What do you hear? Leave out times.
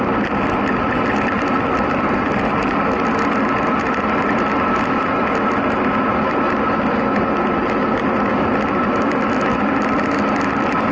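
Steady rush of wind on the microphone and tyre noise from a road bicycle descending fast on asphalt, at about 40–47 km/h, with a steady high whine through it.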